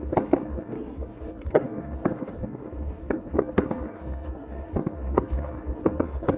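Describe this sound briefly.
Fireworks going off over a town.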